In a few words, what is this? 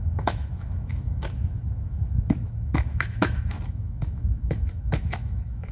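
handling noise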